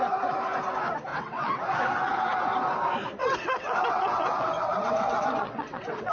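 A group of teenagers laughing and calling out together in a steady wash of voices. One voice rises above the rest about halfway through, and the sound dips near the end.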